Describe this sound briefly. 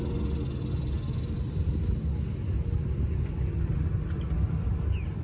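Performance powerboat engines running at speed, a deep steady rumble as the boats race across the water.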